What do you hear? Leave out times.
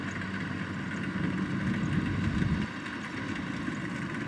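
Single-cylinder diesel engines of two-wheel walking tractors (power tillers) running under load, hauling trailers of rice sacks.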